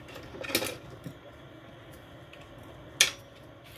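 Hot air rework gun blowing steadily while metal tweezers click and tap a few times against small components on a circuit board, with the sharpest click just after three seconds.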